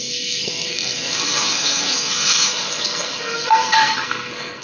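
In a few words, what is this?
pouring sugar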